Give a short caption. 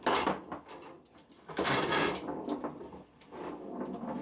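Foosball game in play: steel rods sliding and rattling through the wooden table's sides, with sharp knocks of the plastic players striking the ball.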